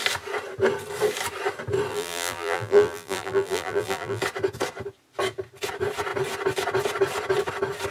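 Cleaver slicing an onion on a wooden cutting board: rapid knife strokes knocking on the board, with a short pause about halfway through, stopping about a second before the end.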